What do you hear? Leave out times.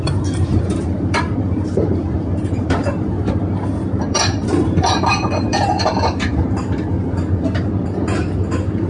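Stainless steel mixing bowl clinking and knocking against a steel counter as gloved hands knead minced raw beef in it. The clinks come at irregular moments over a steady low hum.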